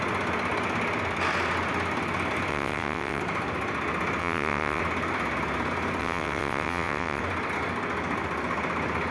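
Sonalika Sikander 50 tractor's diesel engine idling steadily, with a slight swell about one and a half seconds in.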